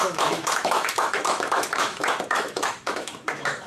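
A small audience clapping: a few seconds of dense, irregular handclaps that die away near the end.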